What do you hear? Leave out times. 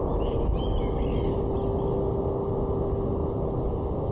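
Male common blackbird (Turdus merula) singing.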